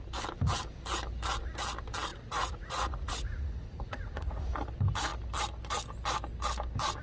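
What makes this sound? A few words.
ratchet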